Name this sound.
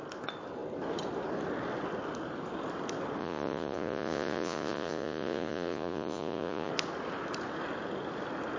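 forge fire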